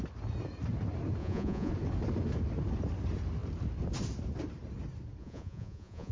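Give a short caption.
Big Thunder Mountain Railroad mine-train roller coaster running along its track, heard from on board.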